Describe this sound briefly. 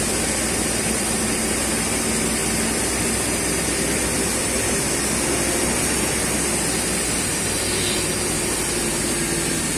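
CNC lathe turning a hydraulic piston rod supported on the tailstock centre. The spindle and machine run steadily with the hiss of the cut, and a faint hum drifts slightly lower in pitch late on.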